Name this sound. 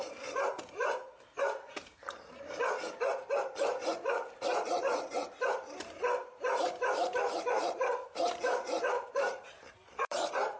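dog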